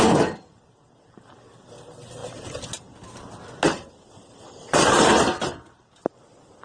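Pieces of a broken metal folding chair dropped into a plastic trash bin: a sharp clank about four seconds in, a louder, longer clattering crash about five seconds in, then a short metallic ring.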